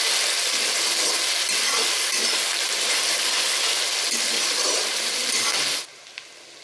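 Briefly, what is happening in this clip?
Grated onion and green chillies sizzling in hot oil in a metal kadai while they fry to light brown, stirred with a flat metal spatula that clicks and scrapes against the pan.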